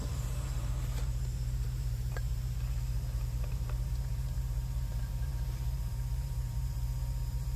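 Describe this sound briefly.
Hydraulic rock splitter working in a drill hole in a boulder: a steady low hum from its hydraulic drive, with scattered sharp ticks and cracks as the rock splits open along the crack.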